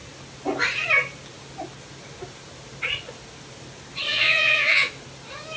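Two house cats scuffling, one of them crying out in several short, pitched calls. The longest and loudest call comes about three and a half to four and a half seconds in.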